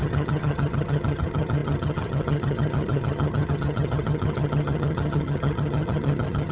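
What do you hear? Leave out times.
A bangka fishing boat's engine running steadily with a fast, even pulse.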